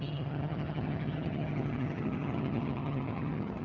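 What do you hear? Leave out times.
Steady engine and road noise from travelling through town street traffic.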